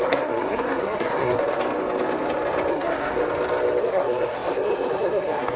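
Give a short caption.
Stainless electric noodle-cutting machine (Maksindo MKS-180SS, 370 W motor) running with a steady hum of several pitches. Its rollers draw a flattened dough sheet through the 1.5 mm cutter, turning it into noodles.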